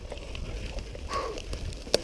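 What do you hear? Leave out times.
Mountain bike riding down a rough dirt trail: a constant low rumble of wind and tyres on dirt, with rattling clicks and knocks from the bike over bumps.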